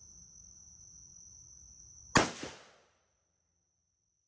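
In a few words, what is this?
rifle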